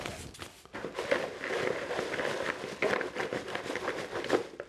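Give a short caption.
Freshly fried french fries tossed in a plastic bowl lined with paper towels.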